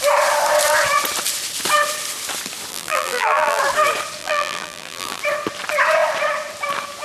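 Rabbit dogs baying in repeated bouts while running a rabbit, several voices overlapping, with short pauses between bouts.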